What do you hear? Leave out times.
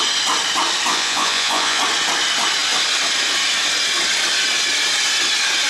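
Hunslet 0-6-0 saddle-tank steam locomotive approaching at low speed.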